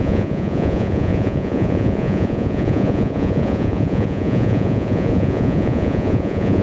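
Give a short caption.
Steady road and engine noise inside a car moving along a highway.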